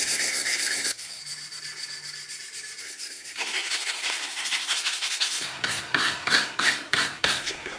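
Hand rasp scraping a birch axe handle for about a second. Then, after a quieter stretch, sandpaper rubs the wood in quick back-and-forth strokes that grow stronger toward the end.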